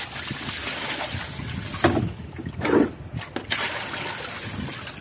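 Water poured out of a plastic bucket, splashing and running onto a concrete floor, with a couple of brief bumps about two and three seconds in.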